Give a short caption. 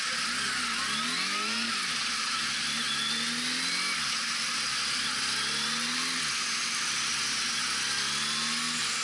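Turbocharged Suzuki Bandit 1200's inline-four engine running hard on a roller dyno. Its pitch climbs and drops back several times.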